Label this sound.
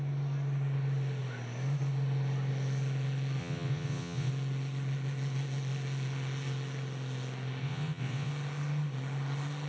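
tractor engine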